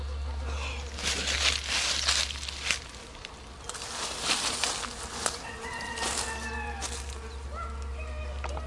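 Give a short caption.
Bees and flies buzzing steadily as they forage at manzanita flowers.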